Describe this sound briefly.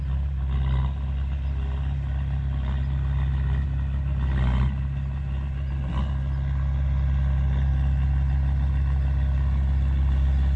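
Small crawler bulldozer's diesel engine running steadily as it pushes soil with its blade.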